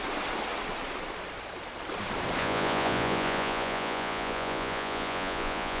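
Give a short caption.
Water rushing and splashing in a swimming pool.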